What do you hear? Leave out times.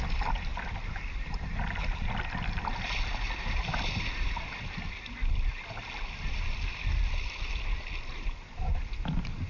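Wind buffeting the microphone and choppy waves sloshing against a sea kayak's hull.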